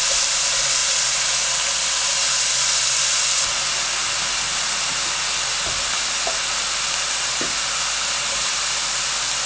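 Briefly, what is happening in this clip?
Chopped onion frying in hot olive oil in a stainless steel pan. After a few light knocks.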